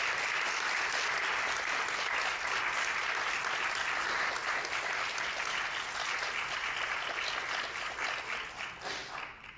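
Audience applauding, a steady patter of many hands clapping that dies away about nine and a half seconds in.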